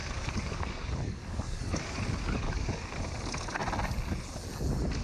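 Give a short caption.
Mountain bike running fast down a rough gravel and dirt trail: a constant rumble of wind buffeting the GoPro's microphone, mixed with tyre crunch and frequent knocks and rattles from the bike over bumps.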